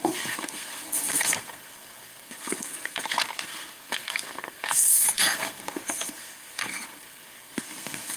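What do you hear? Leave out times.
Small metallic clicks, taps and short scrapes at irregular intervals as tools and fingers work at the retaining clip on the back of a Russwin KIK lock cylinder, trying to pry it off.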